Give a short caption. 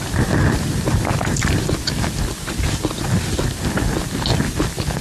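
A person chewing a bite of grilled tomahawk steak with the mouth closed: faint chewing with a scatter of soft, irregular mouth clicks.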